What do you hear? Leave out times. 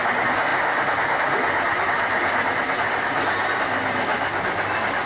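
Model trains running on the layout's tracks: a steady whirring rattle of small wheels and motors.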